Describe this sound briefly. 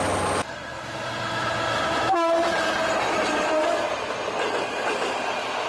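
Passenger trains passing close by at speed.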